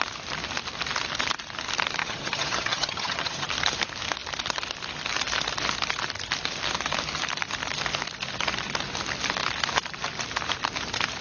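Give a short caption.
Steady rain falling, a dense continuous hiss thick with individual drop hits.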